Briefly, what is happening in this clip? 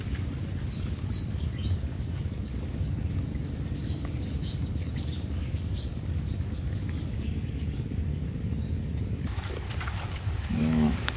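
Wind buffeting the microphone in the open as a steady low rumble.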